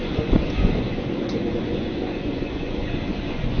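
Rumbling handling noise and rustling from a phone being moved about, with a couple of knocks about half a second to a second in.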